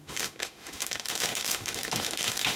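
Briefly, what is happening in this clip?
Clear plastic parts bag crinkling in irregular crackles as it is handled and opened.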